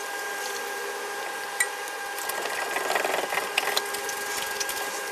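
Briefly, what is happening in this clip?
Hand ratchet clicking in short runs as wheel nuts are run down and tightened, over a steady high hum.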